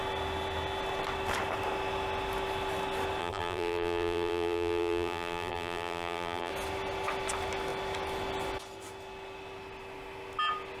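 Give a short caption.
Creality CR-10S Pro 3D printer humming steadily during manual bed leveling.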